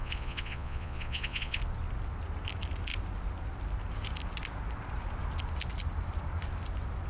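Fox squirrel gnawing and cracking a peanut shell close to the microphone: irregular clusters of sharp crunching clicks over a steady low rumble.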